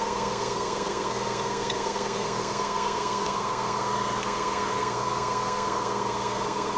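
A shop machine's electric motor and drive running with a steady hum and a higher whine, which cuts off suddenly near the end.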